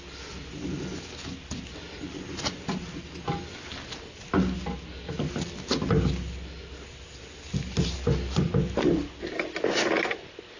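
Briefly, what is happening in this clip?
Scattered metal clinks and knocks as steel seat-cutting tooling is handled and fitted into a valve guide of a cast-iron small-block Chevy cylinder head.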